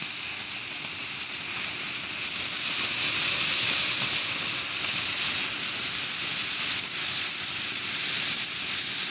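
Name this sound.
sparkler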